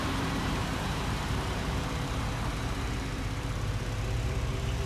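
Ford Transit's 3.5-litre EcoBoost V6 idling, a steady low hum with a few faint steady tones above it.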